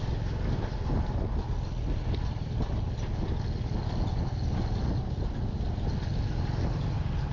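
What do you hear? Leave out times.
Wind rushing over an action camera's microphone on a mountain bike being ridden along a road.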